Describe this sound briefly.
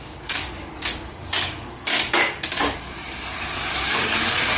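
A dog barking in short runs of two to four barks, with clicks and knocks of hard plastic toy parts being handled and fitted together.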